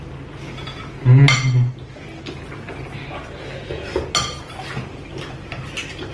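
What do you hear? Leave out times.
Cutlery and chopsticks clinking and scraping against ceramic bowls as several people eat noodle soup: scattered light clinks.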